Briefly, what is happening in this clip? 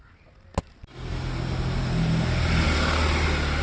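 A sharp click.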